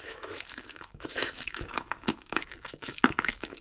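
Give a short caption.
Close-miked biting and chewing of a sauce-glazed barbecue chicken drumstick, with wet, irregular mouth and bite sounds.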